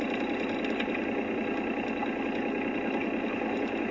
sloter meer: boat ride - the city, the country & me: boat ride on the sloter meer
contact mic on hull
the city, the country & me: july 28, 2012
Friesland, Nederland, 28 July 2012